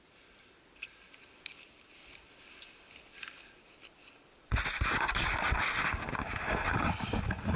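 Loud rustling and scraping of a body-worn camera rubbing against a padded camouflage jacket as it is handled, starting suddenly about four and a half seconds in after a few faint soft ticks.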